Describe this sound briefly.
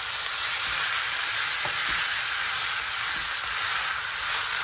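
Rump steaks searing on a very hot ridged grill pan: a steady, dense sizzle with scattered small pops and clicks.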